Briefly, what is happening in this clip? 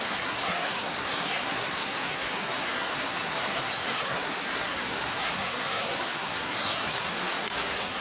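Small birds giving short, high chirps here and there over a steady background hiss.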